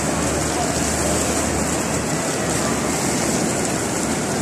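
Decorative indoor fountain: water jets and small cascades splashing into a stepped channel, a steady even rush of water.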